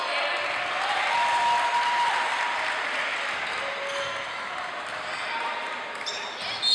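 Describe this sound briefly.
Basketball game in a large, echoing gymnasium: the ball bouncing on the hardwood floor amid crowd voices and shouts.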